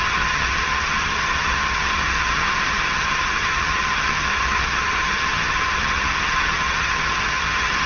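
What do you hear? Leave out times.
Steady rush of airflow over a wing-mounted camera in flight, mixed with the even drone of a light aircraft's engine.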